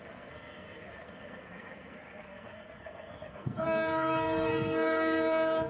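Low rumble of a passenger train running away on the track. About three and a half seconds in, the air horn of an approaching WDP4D diesel locomotive sounds one steady chord for about two seconds, loud, followed by the locomotive's rumble as it nears.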